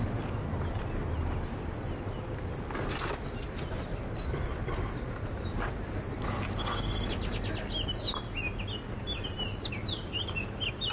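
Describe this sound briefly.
Small birds chirping and twittering in the background.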